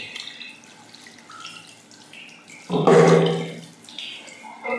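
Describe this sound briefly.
Thin stream of tap water splashing onto soapy hands as they rub together at a bathroom sink, in small uneven spatters.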